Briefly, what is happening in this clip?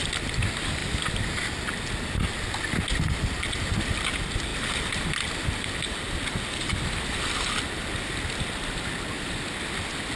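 Steady rush of a fast river running over rocks.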